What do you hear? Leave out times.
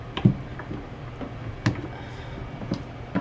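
Irregular light clicks and knocks of a stainless steel trim plate being slid over the bidet valve stems and pressed against the wall.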